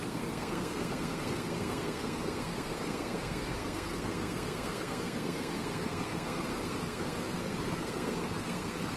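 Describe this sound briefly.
Forest stream running over rocks: a steady rush of flowing water.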